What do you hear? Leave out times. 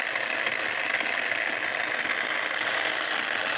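Lenoxx mini food processor's motor running steadily, its blade chopping vegetables and sausage in the plastic bowl.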